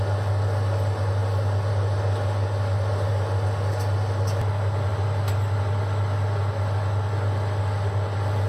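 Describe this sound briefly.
A steady low machine hum with a rushing noise over it, like a motor or pump running, with a few faint clicks.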